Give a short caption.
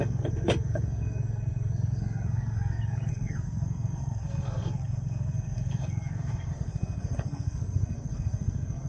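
Rooster crowing and chickens clucking in the background, over a steady low rumble and a steady high-pitched hum.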